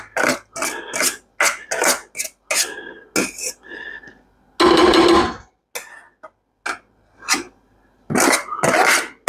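Metal spoon scraping soft vegetable pulp out of a fine-mesh metal strainer onto a plate: a run of short scrapes and taps, with one louder clatter of metal on metal about four and a half seconds in.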